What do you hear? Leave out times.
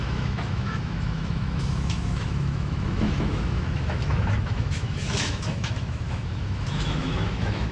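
Diesel engine of a tipper dump truck running steadily while it tips soil from its raised bed, with occasional knocks.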